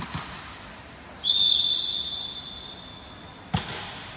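Referee's whistle blown in one long blast that fades out over about two seconds, the signal for the serve. It follows a couple of ball bounces on the hall floor, and near the end comes one sharp smack of a hand striking the volleyball on the serve.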